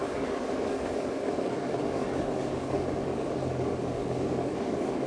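Water rushing steadily through a hose into a portable water bladder once a kink has been cleared, with a low steady hum joining about two seconds in.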